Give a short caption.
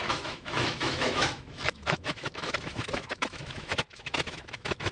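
Unboxing of a steel tool cart: rustling of cardboard and plastic packing in several short noisy bursts, with scattered clicks and knocks of the cart's sheet-metal parts being handled.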